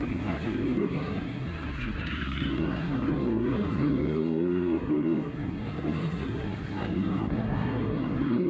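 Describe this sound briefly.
Motocross bike engine under hard racing throttle, its pitch climbing and dropping again and again as the rider accelerates, shifts and backs off for corners.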